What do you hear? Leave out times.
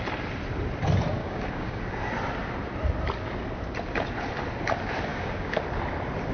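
Ice skate blades gliding and scraping over rink ice in a steady hiss.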